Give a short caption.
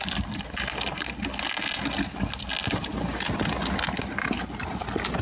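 A group of hamsters gnawing on a cracker together: a fast, irregular run of small crunches and clicks, with the rustle of wood-shaving bedding as they jostle.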